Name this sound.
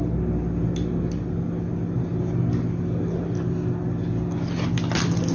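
handling noise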